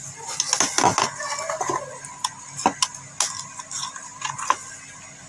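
Scattered sharp clicks and light knocks of plastic electrical fittings being handled: an incandescent bulb being pushed into a plastic bayonet lamp holder beside a switchboard.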